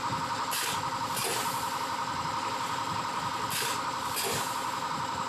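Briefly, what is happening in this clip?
Vertical form-fill-seal sugar packing machine running with a steady hum and whine.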